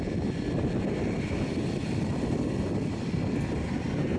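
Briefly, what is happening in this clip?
Jet engines of a Wizz Air Airbus A320-family airliner on the runway, a steady rumble with a whine.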